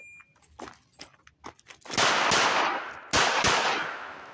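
A shot-timer start beep, then about two seconds later four loud .38 Special shots from a Colt Detective Special snub-nose revolver fired from the holster. They come in two quick pairs about a third of a second apart, the pairs about a second apart, each shot ringing on as it dies away. A few faint clicks of the draw come just before the first shot.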